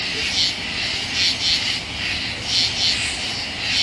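Insects chirping in short, high, buzzy pulses that repeat about once a second, some in close pairs.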